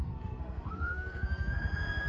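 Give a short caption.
Fire department emergency vehicle siren on a wail.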